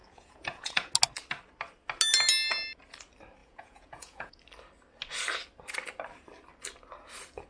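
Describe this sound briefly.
Close-up mouth sounds of eating black noodles: slurping, lip smacks and wet chewing in short bursts, with the clicks of chopsticks on the plate.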